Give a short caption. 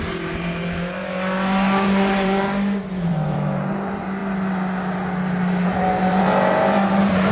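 Alfa Romeo GTV 2000's twin-cam four-cylinder engine revving hard at racing speed, the pitch climbing and dropping back again and again with gear changes and lifts.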